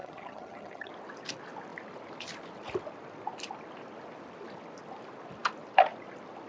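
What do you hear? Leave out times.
Shallow rocky stream running steadily, its water trickling over the stones and through a sluice box set in the current. Scattered short clicks and knocks from handling among the stones.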